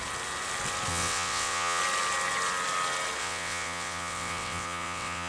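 Vintage Nor-Star model boat running at speed: a high electric-motor whine over the hiss of water off its hull, swelling about a second in as it passes close, then easing.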